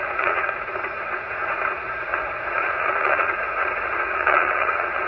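Hiss and static from a Kenwood TS-430S HF transceiver's speaker, receiving in lower sideband on 3.863 MHz in the 75-metre band: steady band noise with no station coming through.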